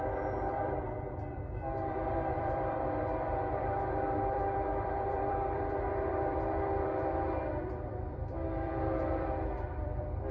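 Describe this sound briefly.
Approaching diesel locomotive sounding its multi-tone air horn in long blasts with one short blast, in the long-long-short-long pattern of a grade-crossing warning, over the low rumble of the train.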